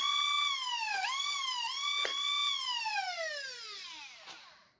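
Flywheel motors of a 3D-printed dual-magazine Nerf-style blaster spinning up to a high whine. The pitch dips twice as darts are fired, with sharp clicks of the solenoid pusher. The whine then winds down in a long falling glide as the flywheels coast to a stop.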